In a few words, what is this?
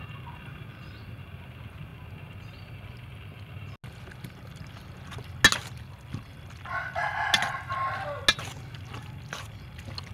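rooster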